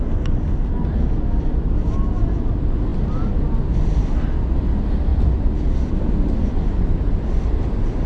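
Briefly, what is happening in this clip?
Wind buffeting the microphone on a ship's open deck at sea: a steady, deep rush with no break.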